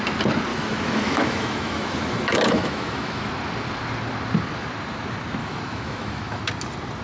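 A camper van's sliding side door is unlatched and slid open, with a few sharp clicks and a longer rush as it runs open about two and a half seconds in. Later come single knocks, and a rattling cluster near the end as things are handled inside the van.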